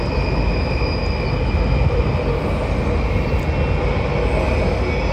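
Stadler FLIRT multiple unit moving past along a station platform: a steady rumble of the train with a thin, steady high tone over it.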